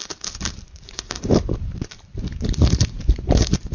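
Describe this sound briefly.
Metal tweezers scraping and picking inside the silicone ear of a binaural microphone: close, crackling and crunching ear-cleaning sounds.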